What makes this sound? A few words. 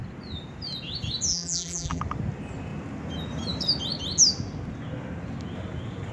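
canary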